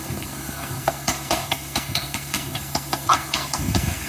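Pearl millet dough being patted into a round by hand: a quick run of soft slaps, about five a second, starting about a second in and stopping near the end.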